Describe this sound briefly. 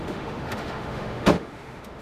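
A car drives up on a wet street.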